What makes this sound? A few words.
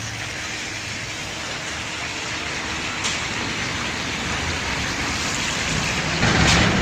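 ambient noise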